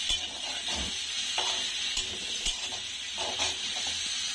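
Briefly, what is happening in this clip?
Sliced onions sizzling in hot oil in a steel karahi, being fried to a golden brown. A metal spatula stirs them, with a few sharp clicks where it knocks and scrapes against the pan.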